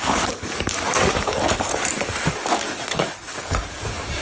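Diamond-painting canvas being unrolled and spread out by hand: its plastic cover film rustles and crinkles, with irregular light taps and knocks as it is handled.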